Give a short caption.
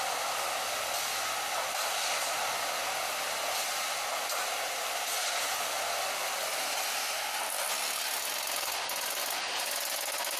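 Heavy railway track-maintenance machinery working.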